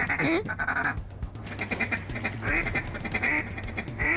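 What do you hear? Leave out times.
Duck quacking.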